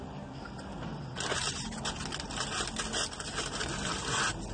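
Food packaging being handled, crinkling and rustling in a dense run of small crackles that starts about one and a half seconds in and stops about three seconds later.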